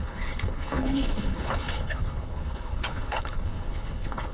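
Scattered light clicks and taps of hands handling a fuse-tap wire and the plastic fuse box in a truck's engine bay, about half a dozen spread over a few seconds, over a low steady rumble.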